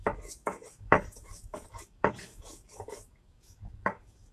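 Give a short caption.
Stone batta knocking and scraping on a silbatta grinding slab as roasted potatoes, garlic and spices are crushed and mixed. Irregular sharp knocks, about a dozen, with quieter rubbing between them.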